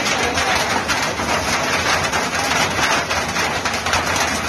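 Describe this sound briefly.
Hail and rain falling heavily: a loud, dense, steady clatter of hailstones striking the ground and nearby surfaces.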